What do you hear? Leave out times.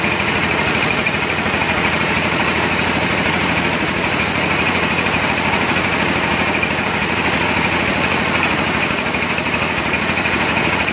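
Log band sawmill running steadily with a steady motor hum, as a log of mixed red timber is fed through it on the rail carriage.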